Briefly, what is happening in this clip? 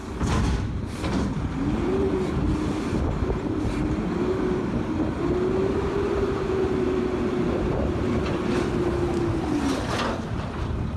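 Mack MRU front-end loader garbage truck's diesel engine running as it pulls up, with a few short sharp air-brake releases.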